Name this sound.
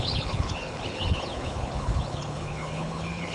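bird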